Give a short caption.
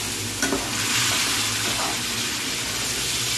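A metal spatula scrapes and knocks against a black kadai as chicken masala is stirred, over a steady sizzle of frying oil.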